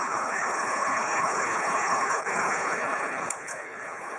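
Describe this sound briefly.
Steady mechanical hum from the folder gluer, with scattered clicks and knocks as its roller assembly is adjusted by hand and its mesh guard is lowered.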